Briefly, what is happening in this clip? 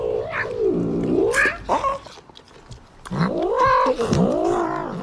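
Tabby cat yowling: a run of long, drawn-out meows that rise and fall in pitch.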